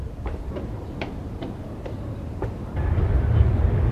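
Footsteps going down concrete steps: light, sharp clicks about two a second. A low rumble joins in about three seconds in.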